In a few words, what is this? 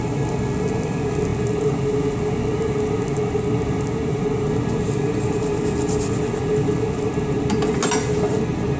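spatula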